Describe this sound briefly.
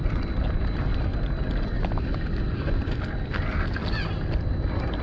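Wind rumbling on the microphone, with scattered clicks and crunches of loose rock under the tyres of a 1/10-scale Gmade GS02F RC crawler truck as it climbs over stones.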